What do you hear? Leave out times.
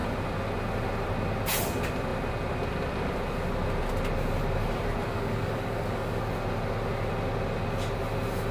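Solaris Urbino 8.9LE city bus drawing to a stop.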